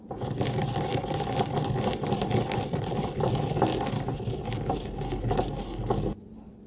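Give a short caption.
Toasted sesame seeds being ground with a wooden pestle in a small ridged ceramic mortar (suribachi): a gritty, crunching rasp of fine rapid scrapes.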